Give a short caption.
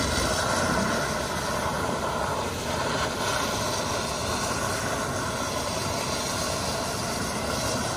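A fire pumper truck's engine and pump running hard while its deck gun shoots a high-pressure stream of water, a steady rushing roar with no break.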